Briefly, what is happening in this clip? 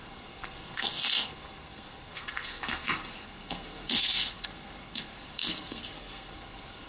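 Small 3D-printed plastic parts handled and set down on a tabletop.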